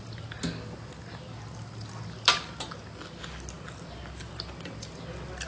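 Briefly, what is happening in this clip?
Eating by hand from brass plates: fingers mixing rice against the metal and chewing, heard as scattered small clicks and wet smacks.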